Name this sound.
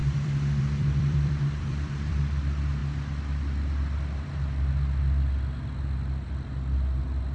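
engine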